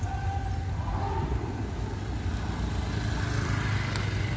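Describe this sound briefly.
Small motor scooters riding past on the road.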